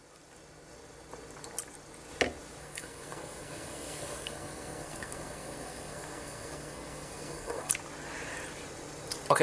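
Mugs of Ovaltine being sipped, with small liquid sounds and a single knock about two and a half seconds in as a ceramic mug is set down on the counter, over a steady low hum.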